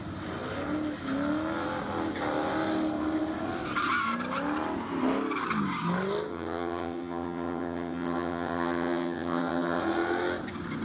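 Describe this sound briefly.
A car drifting on wet asphalt, its engine revving up and dropping back again and again, with tyre skid noise under it.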